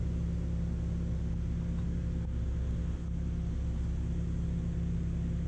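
Loud, steady low mechanical drone with a deep hum that holds one pitch throughout, from machinery running in a dyno cell.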